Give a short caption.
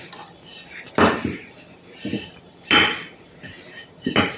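Wooden rolling pin rolling dough on a tiled countertop.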